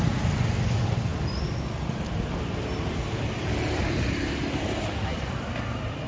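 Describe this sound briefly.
Street traffic: motorbikes and cars running past at close range, their engine noise swelling and fading several times over a steady low rumble.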